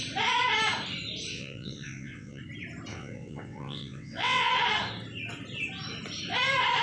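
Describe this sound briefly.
A young goat bleating.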